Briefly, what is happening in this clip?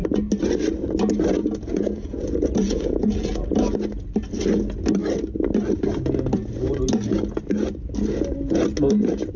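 Metal spoon stirring chopped meat in an aluminium cooking pot, with a steady run of irregular scrapes and clinks against the pot.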